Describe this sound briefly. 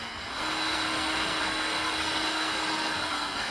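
EMAX 2204 brushless outrunner motor spinning under power with a steady high whine, a file held against its spinning aluminium bell to shave it for balancing.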